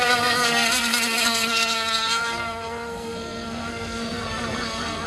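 Several 1/6-scale gas RC race boats running flat out, their small two-stroke engines making a high-pitched buzz at overlapping, wavering pitches. The nearest boat gets quieter about two and a half seconds in.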